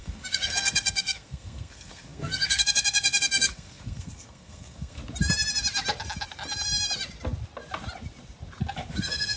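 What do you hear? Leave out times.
Goat kids bleating.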